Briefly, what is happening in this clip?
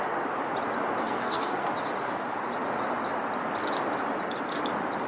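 Outdoor ambience.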